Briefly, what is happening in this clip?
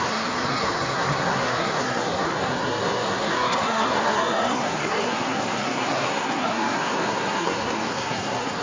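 Steady outdoor vehicle and traffic noise.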